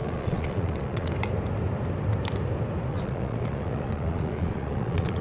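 Plastic blister packaging of a head net being handled on a crinkly emergency bivy: a run of sharp crinkles and clicks. A steady low rumble lies under it.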